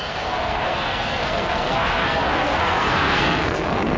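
Jet aircraft engine running, a steady rushing noise that slowly grows louder.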